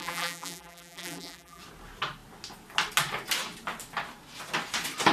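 Short, irregular scrapes and rustles of hands handling a plastic playpen panel while fixing stickers onto it, the loudest near the end.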